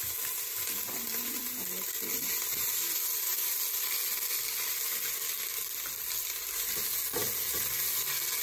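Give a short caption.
Ginger, garlic and chili paste sizzling steadily in hot oil in a stainless steel pot, stirred with a silicone spatula.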